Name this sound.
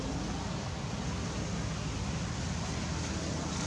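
ambient noise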